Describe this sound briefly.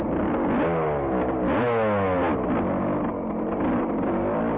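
Dirt bike engine under a rider on a trail.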